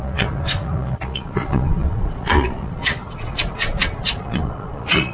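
Ratchet head of a click-type torque wrench working the secondary clutch bolt tight: scattered sharp metallic clicks, some in quick runs of several, with louder single clicks about two and a half seconds in and near the end.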